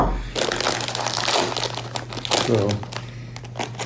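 A bowl knocks down onto the table at the start, then a plastic snack bag crinkles and rustles for a couple of seconds as it is handled and torn open.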